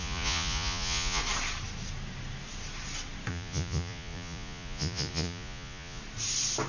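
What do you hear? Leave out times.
Paper pattern sheets being handled and slid over a cutting mat: soft rustles with a few light taps and clicks scattered through, over a low steady hum.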